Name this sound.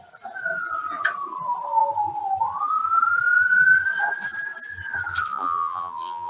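siren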